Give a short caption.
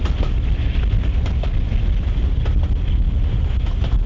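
Class 42 Warship diesel-hydraulic D821's twin Maybach engines working the train, heard from an open coach window with wind rush and wheel-on-rail running noise.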